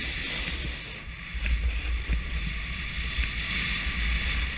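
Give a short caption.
Snowboard sliding and scraping over groomed snow, with wind rumbling on the camera microphone.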